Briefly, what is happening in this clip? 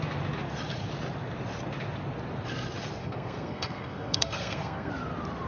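A metal shovel scraping and spreading sand bedding for concrete pavers.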